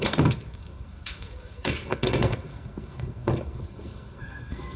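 Several irregular sharp knocks and taps from hands and a wrench working on the plastic window-regulator carrier panel inside a Nissan Murano's stripped front door, as its bolts are being undone.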